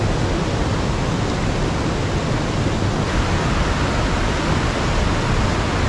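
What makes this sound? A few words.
stream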